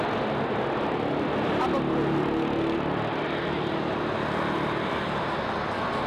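Steady outdoor road-traffic noise from passing vehicles, with faint voices mixed in.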